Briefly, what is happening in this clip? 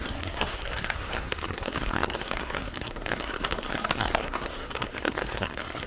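Steady rain falling, heard as a dense haze of fine drop ticks.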